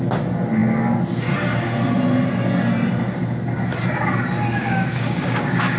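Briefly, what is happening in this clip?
A few sharp clicks of LEGO plastic pieces being pressed onto a LEGO plate.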